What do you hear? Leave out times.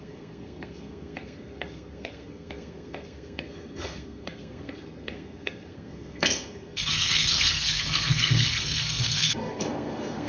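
Chef's knife chopping a monkfish fillet on a plastic cutting board: a run of light, irregular taps.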